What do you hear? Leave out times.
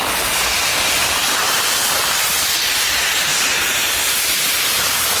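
Skis sliding and scraping over packed, groomed snow.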